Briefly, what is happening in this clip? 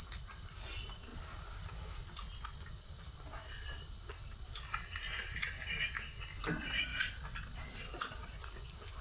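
Steady high-pitched chorus of night insects, likely crickets, without a break. Faint small sounds of hand-eating from a metal bowl sit underneath.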